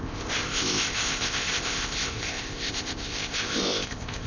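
Soft rustling and handling noises from gloved hands working a paper towel and food, with two louder rustles about a second in and near the end.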